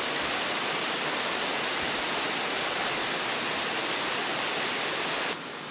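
Steady, even rushing noise with no distinct events, dropping noticeably quieter about five and a half seconds in.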